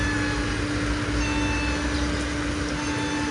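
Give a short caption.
Steady low mechanical rumble with a constant hum, as from a motor or engine running, with a few brief high thin tones now and then.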